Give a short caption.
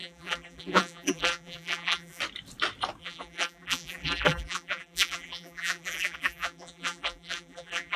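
Close-miked eating sounds: wet chewing, lip smacks and bites on rice and spicy curry eaten by hand.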